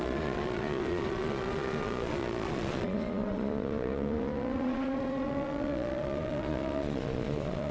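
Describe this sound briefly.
Kawasaki Ninja ZX-10R inline-four engine accelerating hard through the gears, its pitch climbing in steps with each upshift.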